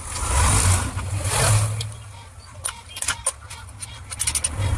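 Small metallic clicks and clinks of steel engine parts, with a run of them in the middle as gear shafts and washers are seated in a motorcycle crankcase. Low rumbling swells come and go under them.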